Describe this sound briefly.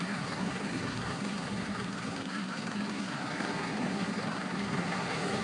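City street traffic: a vehicle engine idling with a steady low hum, while other vehicles pass now and then.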